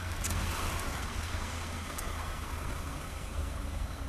Sound effects > Vehicles
VEHCar-Tascam DR05 Recorder, CU Toyota Highlander, Approach, Stop Nicholas Judy TDC
A Toyota Highlander approaching and stopping.
approach, car, stop, Tascam-brand, Tascam-DR-05, Tascam-DR05, toyota-highlander